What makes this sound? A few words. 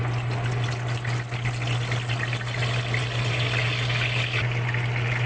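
frying oil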